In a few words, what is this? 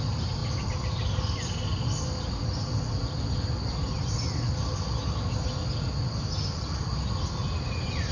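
insects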